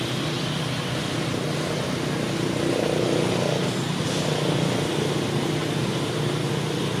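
Steady low engine hum of motor traffic, swelling slightly about two and a half seconds in.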